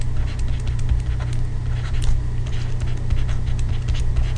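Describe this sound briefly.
Stylus scratching and tapping on a pen tablet while writing by hand, heard as faint short ticks over a steady low hum.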